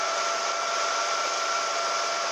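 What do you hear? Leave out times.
Small motorboat running at speed: a steady engine drone with a few held tones over a constant rush of wind and churning water.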